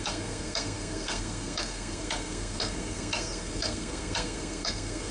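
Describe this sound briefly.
Highlands wind-up pendulum wall clock ticking steadily.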